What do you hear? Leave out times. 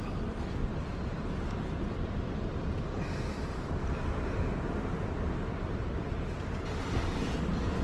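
Steady low rumble of stormy wind buffeting the microphone, with surf breaking behind it. A few brief, faint rustles are heard in between.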